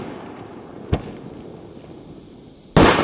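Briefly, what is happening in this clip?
Taurus Model 608 .357 Magnum revolver with a ported barrel firing 158-grain full metal jacket rounds.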